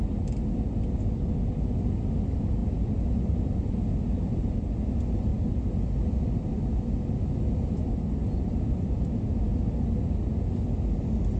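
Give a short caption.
Cabin noise of an Airbus A321neo in flight: a loud, steady rumble of engines and airflow with a faint steady hum, unchanging throughout.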